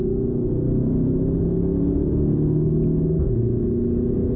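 Audi TT 8S's 2.0-litre turbocharged four-cylinder TFSI engine pulling hard under acceleration, heard from inside the cabin, rising in pitch, with an upshift from third to fourth about two and a half to three and a half seconds in.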